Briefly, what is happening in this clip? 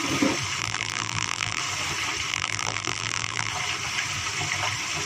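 Whole pigeons frying in hot oil in a pot with a glass lid: a steady sizzle with scattered small pops.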